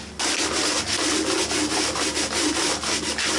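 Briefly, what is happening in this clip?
Paintbrush rubbed back and forth over a freshly painted wooden panel in rapid, repeated strokes.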